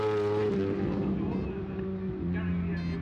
Castle Donington, UK - British Motorcycle Grand Prix 2002 ... 500cc ...
500cc motorcyle warm up ... Starkeys ... Donington Park ... warm up and associated noise ... Sony ECM 959 one point stereo mic to Sony Minidisk ...
14 July 2002, 10:00